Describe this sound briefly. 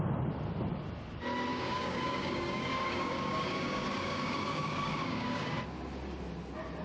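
Tracked armoured personnel carrier driving past.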